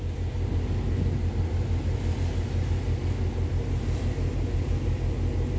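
Steady low rumble and hum of a ship's engines and machinery, even and unchanging.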